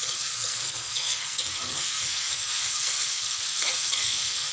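Leafy greens and shredded cabbage sizzling in hot oil in a wok, stirred and turned with a metal slotted spatula that knocks against the pan now and then.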